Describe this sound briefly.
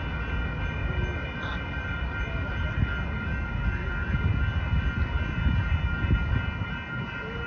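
Railroad crossing warning bells ringing without a break, heard as a cluster of high steady tones, over a low, uneven rumble.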